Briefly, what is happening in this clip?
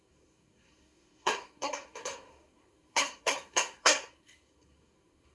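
Small hard toys being knocked together by a toddler.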